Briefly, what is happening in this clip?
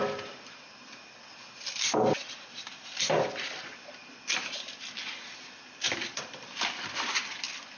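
Kitchen sounds.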